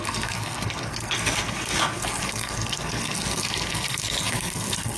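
Battered largemouth bass fillets deep-frying in hot peanut oil: a steady sizzle with scattered pops and crackles.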